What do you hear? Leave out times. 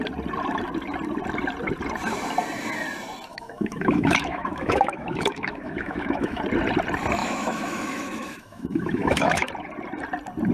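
Scuba diver breathing through a regulator underwater.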